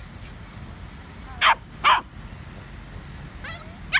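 A small dog yapping during play: two sharp yaps close together about one and a half seconds in, then another near the end.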